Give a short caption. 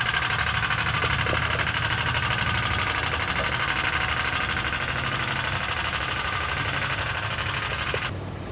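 Toy pop-pop boat's PP4V steam engine running: a rapid, steady, buzzing putter from the engine as it drives the boat.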